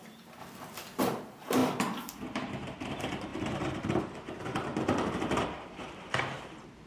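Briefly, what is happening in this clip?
Cardboard shipping box being opened by hand.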